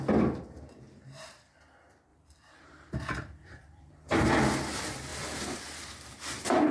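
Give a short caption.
Intermittent handling noises: sharp knocks with stretches of rustling and scraping between them.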